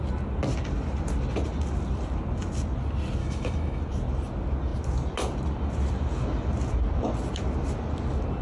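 Two sharp knocks about five seconds apart, with a few fainter taps between and after, over a steady low hum.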